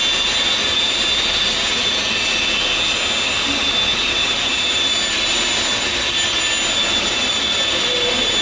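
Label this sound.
RC airplane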